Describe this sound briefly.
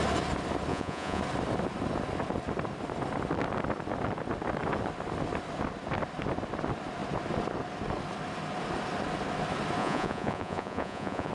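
A WWII DUKW amphibious truck driving on a road, heard from on board: its original gasoline engine running under way, with road rumble, rattles and jolts, and a steady whine held throughout.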